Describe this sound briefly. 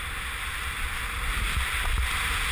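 Skis hissing and scraping over groomed snow, with wind buffeting the camera microphone, growing steadily louder as the skier picks up speed.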